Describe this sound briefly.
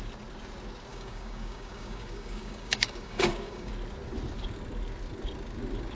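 Wind rushing over a bicycle-mounted GoPro's microphone, with tyre noise on asphalt, as the bike is ridden along a street.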